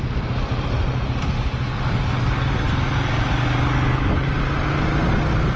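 Steady low rumble of a moving road vehicle, engine and road noise, with a faint steady hum rising above it for a couple of seconds after the middle.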